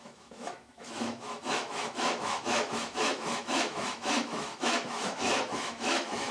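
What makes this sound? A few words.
handsaw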